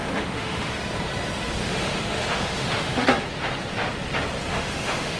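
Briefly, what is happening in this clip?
Steady roar of propane turkey-fryer burners, with a run of light knocks at the pot.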